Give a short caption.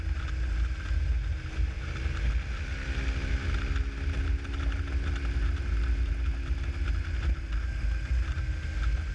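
BMW R1150GS boxer-twin engine running on the move, with heavy wind rumble on the microphone. The engine note shifts up and down several times.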